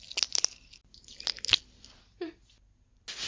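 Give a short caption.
Close-miked ASMR treatment sounds: hands working cotton and medicine right at the microphone, with irregular sharp clicks and short crackly rubbing bursts.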